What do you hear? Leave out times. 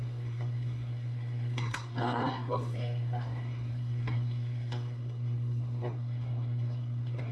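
Kitchen utensils and dishes being handled: a few sharp clinks and knocks of metal tools on a plastic cutting board and countertop, over a steady low appliance hum.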